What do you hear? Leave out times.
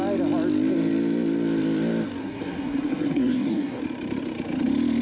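Dirt bike engine running at low speed on a rough trail, its pitch rising and falling as the throttle is worked.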